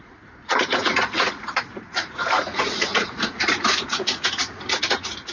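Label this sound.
cat eating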